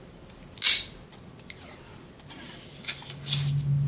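Unboxing handling noise: two short, sharp rustles or scrapes of plastic wrap and packaging as the light bar's controller is taken from its box tray, the louder one about a second in and another near the end. A faint low hum sits under the second one.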